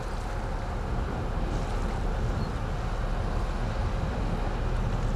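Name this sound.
ship engine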